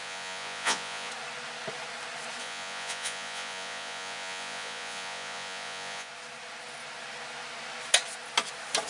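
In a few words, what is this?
VHS cassette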